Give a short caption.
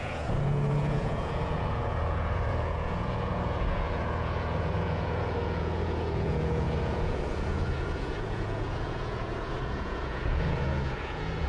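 Jet engines of two F/A-18 Hornet fighters flying past in formation: a steady roar over a low rumble, with a whining tone that slowly slides down and up as they pass.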